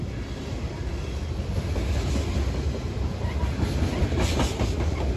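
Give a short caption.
A train rolling past: a steady rumble of wheels on rail, with groups of sharp clicks as the wheels cross rail joints.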